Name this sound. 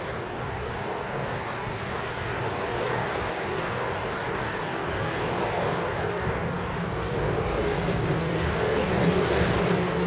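traffic and wind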